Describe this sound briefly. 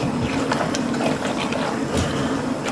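Bare hands squeezing chopped onion into coconut cream in a stainless steel bowl: faint wet squelching with a few soft clicks, crushing the onion into the cream.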